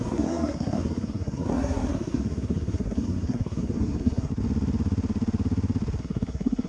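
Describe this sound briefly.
Dirt bike engine running under load as the bike is ridden along a rough trail, heard close up from a helmet camera, the engine note rising and falling as the throttle is worked.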